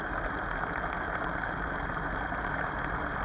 Utena, Lithuania, underwater pipe
hidrophones recording of the underwater pipe found in the little river
May 2015